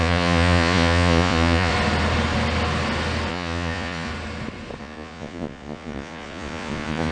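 Wheeled excavator's diesel engine running steadily with a low hum. About halfway through the hum drops away, leaving quieter scattered knocks and clatter of rail work.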